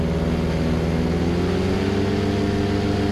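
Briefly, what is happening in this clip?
Paramotor engine and propeller running steadily in flight.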